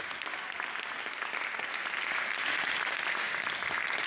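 Audience applauding, a dense patter of many hands clapping that grows louder about two seconds in.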